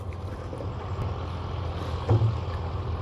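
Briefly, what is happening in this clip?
Low rumble of wind on the microphone.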